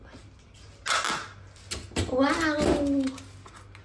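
Aluminium foil baking cups being handled and pulled apart, with two sharp metallic clicks about a second in and light crinkling; a woman says "Wow" in the middle.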